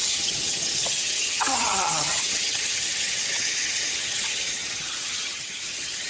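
Leftover shredded pot-au-feu beef sizzling steadily in hot oil in a frying pan; the sizzle starts suddenly as the meat drops into the pan.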